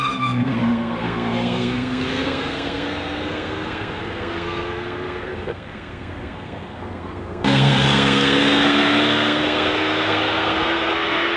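Mercedes-AMG GT Track Series race car's 4.0-litre twin-turbo V8 accelerating hard, its note climbing steadily in pitch. About two-thirds of the way through it suddenly gets louder and climbs again.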